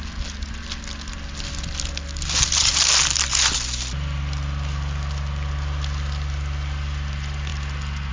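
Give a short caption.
Engine of a golf-course maintenance vehicle running steadily.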